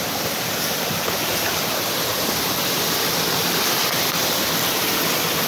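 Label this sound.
waterfall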